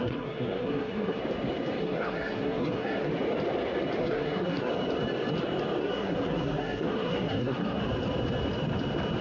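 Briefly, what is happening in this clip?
An R32 subway train, heard from inside the car, runs along the rails with a loud, steady rumble of wheels and running gear.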